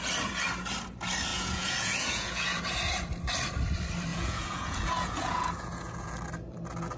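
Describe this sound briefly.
Arrma Felony 6S brushless RC car driving on asphalt: its electric motor and drivetrain whine, rising and falling in pitch in repeated surges as it speeds up and slows, with tyre noise on the road.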